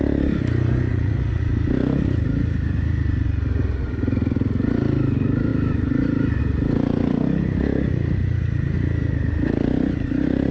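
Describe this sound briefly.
Honda CRF250L Rally's single-cylinder four-stroke engine running through an FMF PowerCore 4 exhaust while ridden off-road, the revs rising and falling with the throttle.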